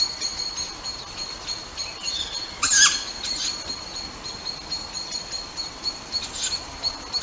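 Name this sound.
owl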